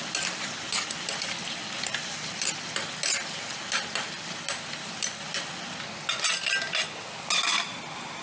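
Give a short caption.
A metal utensil stirring chicken frying in a kadai.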